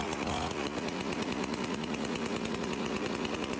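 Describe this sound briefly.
Pinkway 63cc two-stroke chainsaw being pull-started with the choke pulled out.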